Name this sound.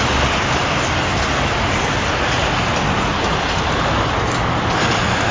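traffic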